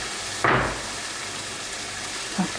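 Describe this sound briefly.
Hot caramelised sugar sizzling with a steady hiss in a saucepan after a glass of water has been poured onto it, the water boiling off the hot caramel.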